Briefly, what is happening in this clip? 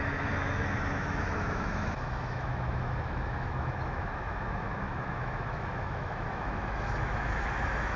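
Steady vehicle and engine noise.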